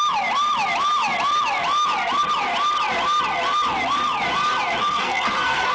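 Vehicle siren sounding a fast yelp, its pitch sweeping up and down about twice a second.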